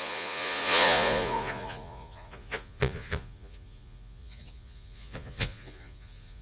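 Hand-held hair dryer blowing hot air on the ends of PVC pipe to soften them. It is switched off about a second in, and its motor whine falls as it winds down. A few light knocks follow as the dryer is set on the table and the pipes are handled.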